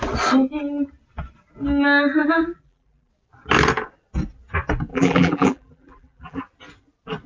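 A woman hums a held note, then another shorter one about one and a half seconds in. After that come scattered short rustles and taps as she handles a notebook's pages and a pen.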